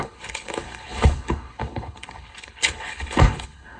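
Pages in plastic sheet protectors being flipped in a ring binder: rustling, with a few soft thumps as pages fall over, the loudest about three and a half seconds in.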